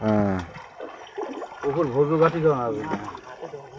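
Men's voices talking in two short stretches: a brief utterance at the start and a longer one in the middle.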